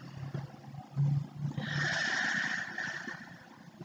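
A person taking a slow, deep meditation breath: a faint low hum about a second in, then a soft rush of exhaled breath from about two seconds in that lasts about a second and fades.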